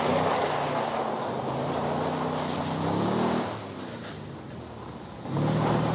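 Old Ford F250 pickup accelerating hard on gravel, its engine revving with the pitch climbing while the rear tyres spin and spray gravel. The engine note drops about three seconds in, then comes back loud and steady about five seconds in.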